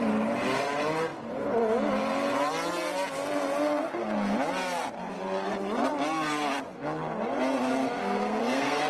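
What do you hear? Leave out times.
Drift cars' engines revving hard, the revs swinging up and down in quick bursts, with tyre squeal from cars sliding sideways under power.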